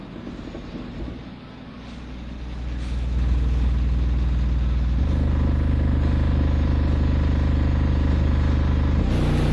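Dayton Audio 18-inch Ultimax subwoofer in a 4-cubic-foot MDF cabinet, driven by an SPA1200DSP amplifier, playing deep bass. It builds up over the first three seconds to a loud, steady low drone, then holds sustained low notes that change pitch twice.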